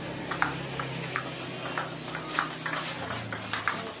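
Table tennis rally: the ball clicking sharply off the bats and the table, about two or three clicks a second, with a steady murmur underneath.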